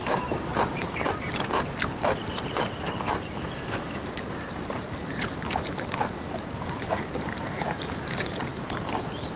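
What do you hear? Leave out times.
People biting into and chewing grilled turkey meat, giving irregular wet clicks and smacks.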